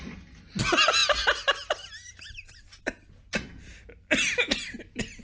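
A man laughing hard in bursts, with a few sharp clicks in between.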